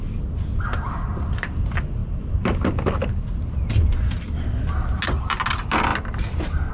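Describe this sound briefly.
Scattered clicks and clinks of hand tools and plastic parts as the engine cover bolts, oil cap and dipstick are taken off, with a few short rattles.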